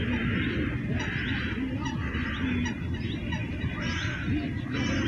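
Repeated honking calls, roughly one a second, over a steady low rumble.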